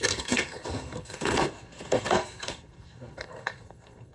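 Clicks and knocks of plastic toy pieces and packaging being handled: a cluster of sharp knocks in the first few seconds, the loudest about a second and a half and two seconds in, then lighter scattered clicks.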